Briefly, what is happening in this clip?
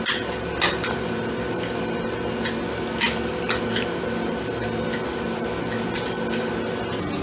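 A screwdriver backing the housing screws out of a plastic hand blender gives a string of sharp clicks and scrapes against the screw heads and the plastic case.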